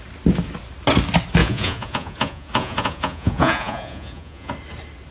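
Irregular knocks and clicks of pine boards being handled and set in place on a workbench, a rapid scatter of light taps for a few seconds that thins out toward the end.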